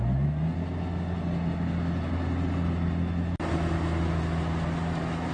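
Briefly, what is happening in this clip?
Diesel engine of a Kubota tracked rice combine harvester running under way.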